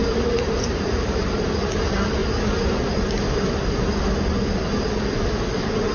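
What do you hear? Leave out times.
Honeybee colony humming steadily from an open Langstroth hive while its frames are being searched for the queen, with a steady high whine above it and a few faint ticks.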